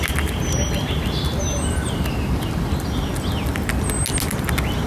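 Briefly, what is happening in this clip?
Gray squirrel crunching dried corn kernels, sharp irregular clicks as it bites through them, with small birds chirping in the background.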